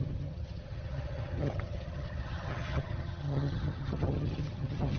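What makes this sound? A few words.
wind noise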